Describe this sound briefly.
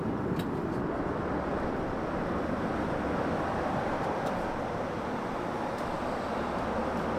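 Steady cabin noise of an Airbus A340-300 airliner: the drone of engines and rushing air heard from inside the passenger cabin.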